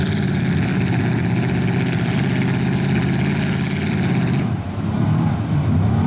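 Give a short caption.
Pickup truck engines working under load as a lifted truck tows a mud-stuck pickup through a flooded pit.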